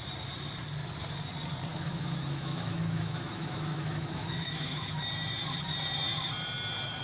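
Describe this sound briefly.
Battery-powered toy train locomotive running steadily around its plastic track, its small electric motor whirring as it pulls a string of wagons.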